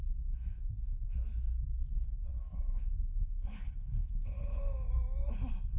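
A deep, steady rumble under a person's wordless groans and moans, which come and go several times and are longest near the end.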